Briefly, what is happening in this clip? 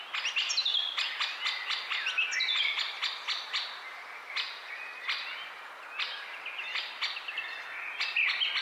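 Several birds chirping and singing at once, a continuous chorus of short, overlapping calls and quick rising and falling notes.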